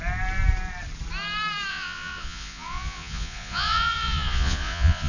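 Sheep bleating, about five calls in a row, some short and some held for about a second, over a low rumbling noise.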